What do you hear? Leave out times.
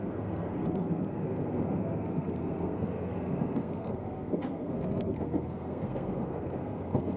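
Tarumi Railway diesel railcar running along the line: a steady engine drone with wheel and rail noise.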